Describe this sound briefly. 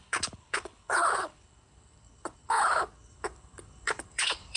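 Newborn baby macaque crying in a series of short, shrill calls, some hoarse and some high and squeaky.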